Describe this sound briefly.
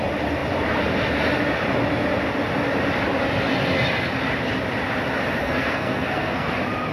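Freight train of railway tank wagons rolling past close by: a steady rolling noise of wheels on rails.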